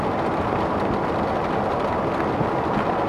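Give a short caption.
Steady noise of heavy rain and wet-road driving heard from inside a moving car: rain on the car's body and windshield and tyres on the flooded road.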